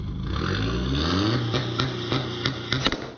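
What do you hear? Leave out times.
Turbocharged VW Jetta engine revved up against a two-step launch limiter and held there.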